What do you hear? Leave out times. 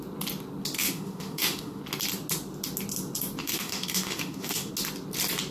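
Small plastic toy wrapper being picked and torn open by hand: a run of irregular crinkles and crackles.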